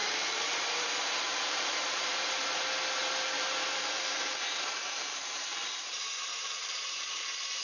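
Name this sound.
circular saw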